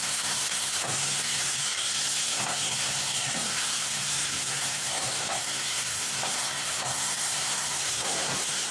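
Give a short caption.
Chowmein noodles sizzling in a hot nonstick wok while a spatula tosses and stirs them, with irregular clicks and scrapes of the spatula against the pan over a steady frying hiss.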